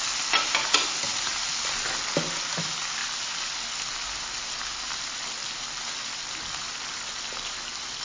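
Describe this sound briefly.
Minced meat frying in oil in a nonstick frying pan: a steady sizzle.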